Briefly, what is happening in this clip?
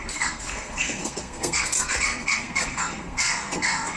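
Light metal clinks and knocks of a small folding sheet-metal wood stove being handled and set up, with harsh bird calls now and then in the background.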